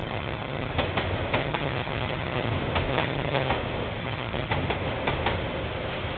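A train's wheels clicking over a rail joint in quick pairs, roughly once a second, over a steady low rumble, as the cars roll past. The sound is dull, as heard through a security camera's microphone.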